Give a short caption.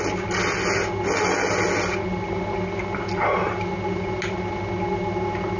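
A man drawing ale through his teeth with a mouthful held, aerating it to bring out the flavour.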